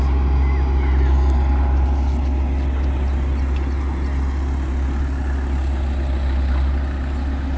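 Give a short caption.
Diesel engine of an earthmoving machine running steadily: an even, low drone.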